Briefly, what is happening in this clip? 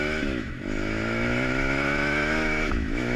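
Dirt bike engine running while being ridden, revving up through the gears again and again and easing off between runs.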